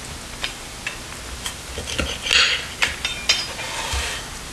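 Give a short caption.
Metal pizza-cutter wheel clinking against the serving dish while slicing a pizza.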